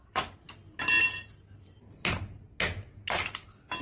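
A metal blade chopping and splitting thin firewood by hand: a string of sharp wooden knocks about two a second, with a short pause near the middle. Two of the strokes end in a brief metallic ring.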